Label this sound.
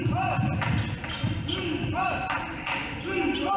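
basketball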